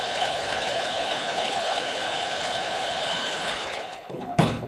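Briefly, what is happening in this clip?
Handheld hair dryer running steadily, blowing hot air onto a small steel pot of chocolate to warm it for tempering.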